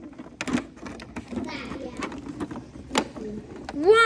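Plastic wrestling action figures being handled and knocked against a toy wrestling ring: a series of sharp taps and clicks, with the two louder knocks coming under a second in and about three seconds in.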